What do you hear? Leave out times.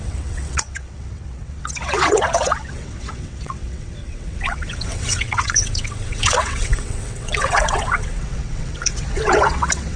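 Shallow muddy stream water splashing and gurgling as a bamboo pole is pushed and stirred through it, in irregular small splashes and drips.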